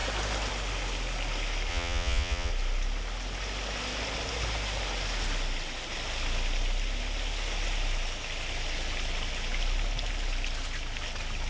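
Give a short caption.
2020 Ford Ranger 4x4 driving off-road.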